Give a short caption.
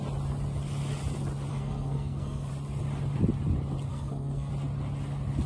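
Steady low drone of the towboat's diesel engine pushing the barge, over wind buffeting the microphone and the wash of water.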